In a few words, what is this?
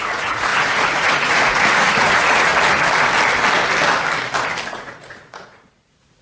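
audience applause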